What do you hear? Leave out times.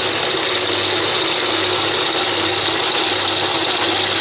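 Homemade metal lathe running, with a large twist drill in the tailstock boring into a metal plate spinning in the chuck.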